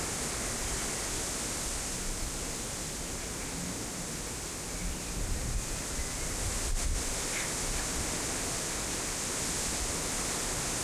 230503 2414-2 FR ChurchBell
Church bell ringing two time in a very calm village, take 2 (binaural, please use headset for 3D effects).
I recorded this church bell at 2PM, during a very calm afternoon, in the old village of Peillon (South-East of France).
First, one can hear some wind in the cobbled street, a distant blackbird, and a fly buzzing. Then, at 0’58’’, the bell will ring two times.
Recorded in May 2023 with an Olympus LS-P4 and Ohrwurm 3D binaural microphones.
Fade in/out and high pass filter at 60Hz -6dB/oct applied in Audacity.
(If you want to use this sound as a mono audio file, you may have to delete one channel to avoid phase issues).
buzzing, fly, field-recording, breeze, blackbird, isolated, 2-o-clock, France, quiet, atmosphere, binaural, soundscape, silent, 2PM, Peillon, buzz, bell, calm, birds, wind, desolated, church-bell, flies, ambience, village